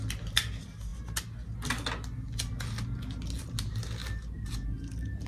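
Hands rustling and shifting the items and wrapping in a wicker gift basket: scattered light ticks and short crinkles at an uneven pace, over a low steady hum.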